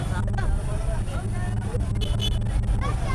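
Motorcycle engine running at low speed with a steady low hum, under the chatter of a crowd of people close by.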